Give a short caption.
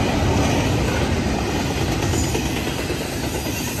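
Double-stack intermodal freight train's container well cars rolling past close by.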